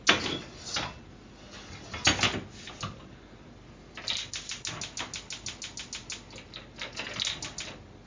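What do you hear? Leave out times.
A few clanks of a metal pan set on a gas hob.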